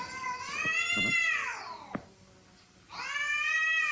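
Cats squaring off for a fight, yowling: two long, drawn-out calls, each sliding down in pitch at the end, with the second starting about three seconds in. A single sharp click falls between them.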